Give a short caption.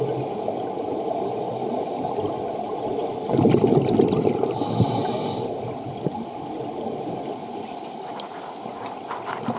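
Scuba diver breathing through a regulator, heard underwater.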